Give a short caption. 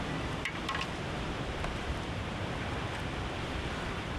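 A few sharp clicks.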